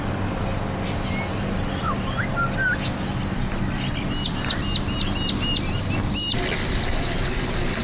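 Birds calling at a waterside at dawn: a few scattered chirps, then a quick run of about six sharp repeated notes near the middle, over a low steady hum.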